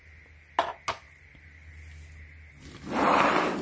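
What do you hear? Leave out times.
Plastic housing parts of a handheld vacuum being handled and shifted during disassembly: scattered clicks and knocks.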